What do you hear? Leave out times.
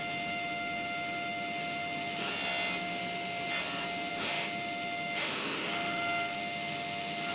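Table saw running with a steady whine while an MDF disc is turned against the spinning blade on a circle-cutting jig, the blade shaving the faceted edge round. The cutting comes and goes in rasping stretches.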